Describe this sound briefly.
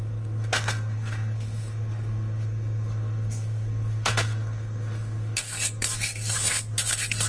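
Chicken pieces deep-frying in a pan of hot oil until golden brown: a loud, dense, steady sizzle of bubbling oil.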